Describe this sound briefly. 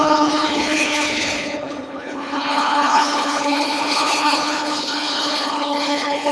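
Moto2 racing motorcycles' Triumph 765 cc three-cylinder engines revving hard as they accelerate past, the pitch climbing.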